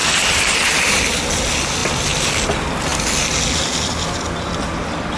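Steady rushing outdoor noise, wind across the microphone, with a single faint click about two seconds in.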